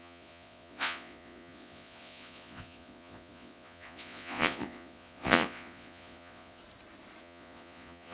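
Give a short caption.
Ginger kitten growling in short owl-like hoots while guarding a plush toy, in several bouts, mixed with rattling and clatter as the toy and its plastic wand are dragged over the floor.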